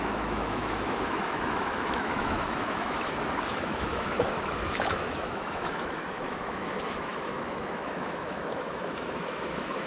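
Steady rush of a flowing river. About four to five seconds in there is brief splashing as a hooked trout breaks the surface.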